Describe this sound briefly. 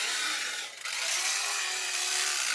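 Electric carving knife running and sawing through roast turkey, a steady motor hum under the rasp of the blades.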